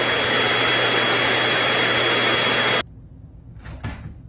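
Handheld electric pet grooming tool running steadily, a loud hiss with a high steady whine, cutting off abruptly about three seconds in.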